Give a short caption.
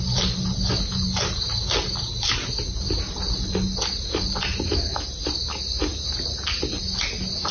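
Steady high chirring of insects, with soft chewing and mouth clicks scattered over it as a man eats rice, pork and cucumber by hand.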